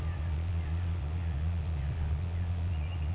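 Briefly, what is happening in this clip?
Steady low engine drone from distant tree-shredding equipment running without a break.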